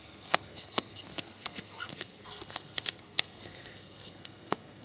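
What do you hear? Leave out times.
A Panini Donruss Soccer 2015 foil pack wrapper and its trading cards being handled.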